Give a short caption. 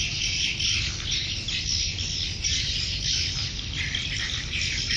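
Swiftlet calls.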